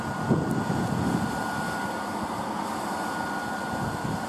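Electric train standing at a platform with its onboard equipment running: a steady hum with a thin, steady high whine, over irregular low rumbling.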